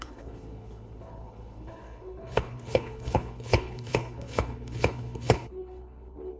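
Chef's knife chopping eggplant on a wooden cutting board: about eight firm knocks, a little over two a second. They start about two seconds in and stop about three seconds later.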